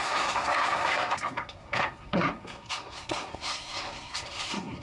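Dry turkey feed pouring from a plastic bucket into a galvanized metal hanging feeder: a steady hiss for about the first second and a half, then a few separate knocks as the bucket and feeder are handled.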